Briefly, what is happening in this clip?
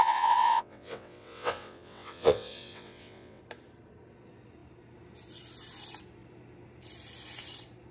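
Kitchen food-prep sounds: scattered knocks, taps and clinks of pots, utensils and containers being handled.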